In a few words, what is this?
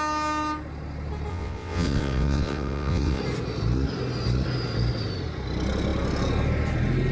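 truck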